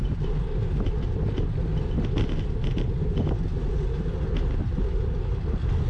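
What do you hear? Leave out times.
Wind rushing over the microphone of a camera riding on a moving bicycle, with many small rattles and knocks from the bike going over the road.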